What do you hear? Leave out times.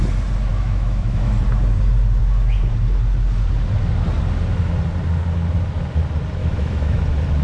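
Car engine running at low revs close by.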